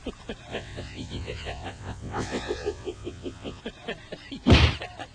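A dog and a ginger cat scuffling in a play fight: soft small sounds at first, then three loud, short rushes of noise close together in the last two seconds.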